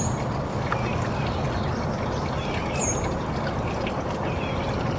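Steady outdoor background hiss. A thin, high chirp that falls in pitch comes twice, about three seconds apart.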